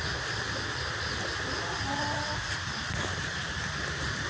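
Steady insect drone in forest, with a faint brief call about two seconds in and a single sharp click just after three seconds.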